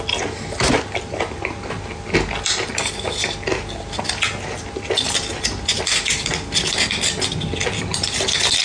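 A small utensil scraping and clicking against an oyster shell as the raw oyster meat is pried loose. There is a sharp click about half a second in, and the clicks come thick and fast over the last few seconds.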